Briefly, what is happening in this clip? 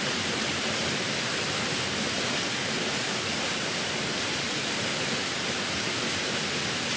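Small waterfall splashing down a rock face: a steady, even rush of falling water with no change throughout.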